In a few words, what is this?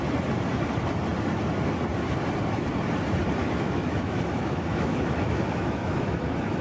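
river rapids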